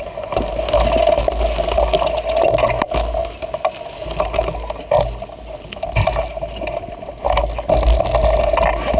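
Mountain bike riding a dirt singletrack. Wind rumbles on the camera mic over a steady hum, and sharp clicks and rattles come from the bike over bumps. It goes quieter for a few seconds through the middle.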